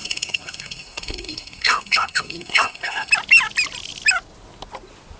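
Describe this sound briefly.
Male sharp-tailed grouse displaying on a lek: a rapid run of sharp, falling squawking calls over a fast rattling buzz.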